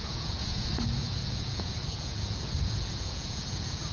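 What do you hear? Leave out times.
Outdoor insect chorus: a steady high hiss with a fast, even chirping pulse over it. Low wind rumble on the microphone runs underneath.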